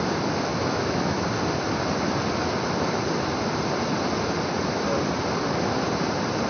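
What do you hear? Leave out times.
Waterfall, a steady, unbroken rush of falling water.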